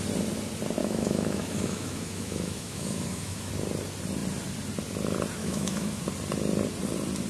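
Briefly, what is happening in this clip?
Domestic cat purring quietly and steadily while being stroked.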